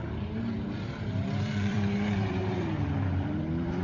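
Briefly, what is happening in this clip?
Several demolition derby compact cars' engines revving together, rising and falling in pitch and growing louder as the cars pull off the line into the heat.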